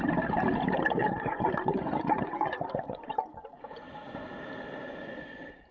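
Scuba diver breathing through a regulator underwater: a long exhale of bubbles rushing and gurgling, then a quieter, steady hissing inhale through the regulator from about three and a half seconds in.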